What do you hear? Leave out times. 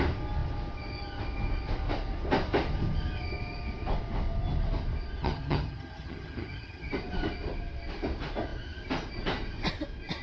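Local electric train heard from inside the car: steady rumble with irregular clicks of the wheels over rail joints.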